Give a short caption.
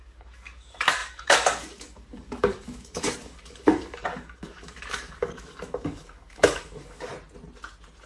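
Packing tape repeatedly pulled off a handheld tape dispenser and torn off in short strips, with cardboard boxes being handled.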